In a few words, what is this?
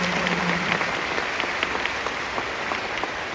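applause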